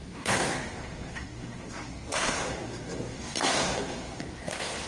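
Badminton rackets striking a shuttlecock during a rally: four sharp cracks, one to two seconds apart, each ringing on in the echo of a large hall.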